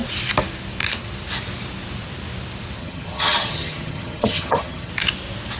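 Tarot cards being handled: a card slid off one pile and laid onto the other, with a few light clicks and taps of card stock and soft sliding swishes between them.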